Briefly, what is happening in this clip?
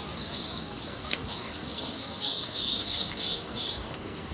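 A chorus of small birds singing together, a dense run of quick, high chirps and trills that hardly pauses.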